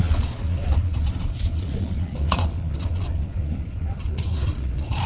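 Small wheeled plastic toy turtle clicking against a tiled floor as it is handled and set going, over a low steady hum. There is a denser, louder rattle near the end.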